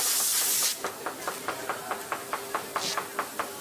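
A loud hiss for about the first second, then a quick, even run of clicks, about six a second, over a faint steady hum.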